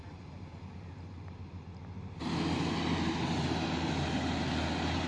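Diesel engine of a Caterpillar motor grader running steadily. It becomes much louder about two and a half seconds in and cuts off abruptly near the end.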